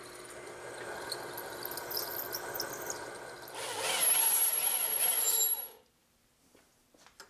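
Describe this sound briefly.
Bench drill press running and drilling through a steel plate, the bit squealing in the metal.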